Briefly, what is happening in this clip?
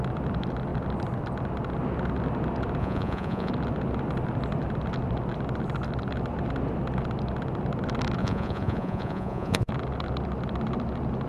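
Steady engine and road noise inside a lorry cab cruising at motorway speed, with a few light clicks.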